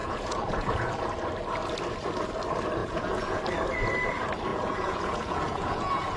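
Muddy water sloshing and splashing in a shallow, drained fish pond as a man wades through it, a steady wash of sound.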